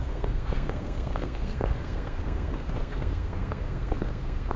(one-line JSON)
{"title": "cologne, mediapark, gang zwischen gebäuden", "date": "2008-09-19 19:03:00", "description": "gang auf steinboden zwischen halligen steinverkleideten höheren neubauten\nsoundmap nrw:\nprojekt :resonanzen - social ambiences/ listen to the people - in & outdoor nearfield recordings", "latitude": "50.95", "longitude": "6.95", "altitude": "52", "timezone": "Europe/Berlin"}